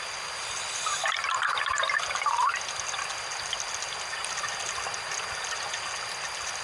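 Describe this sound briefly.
A scuba diver's exhaled bubbles heard underwater.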